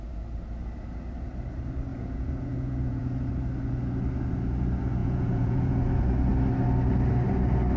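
JR Freight DD200 diesel-electric locomotive approaching and passing close by. Its diesel engine makes a steady low drone that grows steadily louder as it nears.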